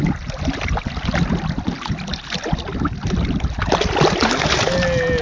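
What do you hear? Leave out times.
Water sloshing and splashing against the side of a fishing kayak as a small smooth-hound is reeled up and thrashes at the surface beside the hull, in irregular bursts.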